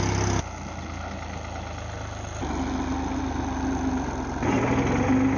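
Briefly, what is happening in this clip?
Diesel tractor engines running in a string of short clips.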